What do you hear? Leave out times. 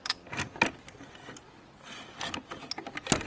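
Handling noise from an Original Model 50 air rifle being taken apart: scattered clicks, knocks and scrapes of the metal action and its wooden stock as the action is eased out.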